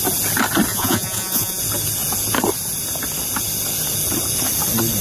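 Leaves and stems rustling and crackling in short bursts as plants are searched and handled, over a steady high hiss.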